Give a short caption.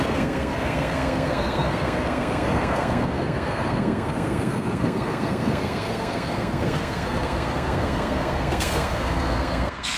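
Diesel freight locomotives passing close by, engines running and wheels rolling on the rails, in several clips joined by sudden cuts.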